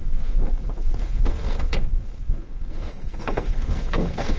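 Wind rumbling on the microphone aboard a small boat, with a few irregular knocks and scrapes from a lobster pot line being hauled in by hand.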